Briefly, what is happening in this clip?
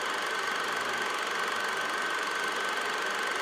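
8mm film projector running: a steady mechanical whir with a constant high-pitched whine over it, unchanging throughout.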